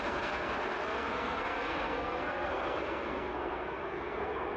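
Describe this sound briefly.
Jet airliners' engines heard in two passes: first an Airbus A320 close by the runway, loud with a whine that falls in pitch, cutting off suddenly.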